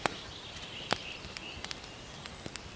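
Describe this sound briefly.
Birds singing outdoors in short chirpy trills, heard now and then, over a steady faint outdoor background with irregular light ticks and taps throughout.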